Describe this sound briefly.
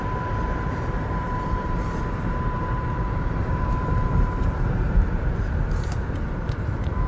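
Wind rush and road noise through an open window of a moving car, with a steady high whistle that comes and goes.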